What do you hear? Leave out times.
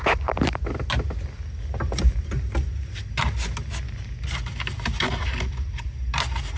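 Scattered light clicks and knocks of plastic and metal as a Honda Fit's steering wheel is worked off its splined steering shaft.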